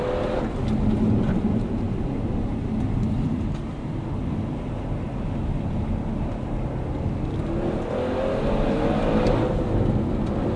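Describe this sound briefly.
Audi RS6 C7 Performance's twin-turbo 4.0 V8, heard from inside the cabin on track.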